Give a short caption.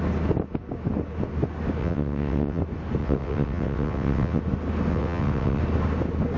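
A boat's engine running steadily, heard from on board.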